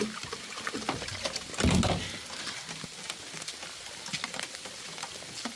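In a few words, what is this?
pouring water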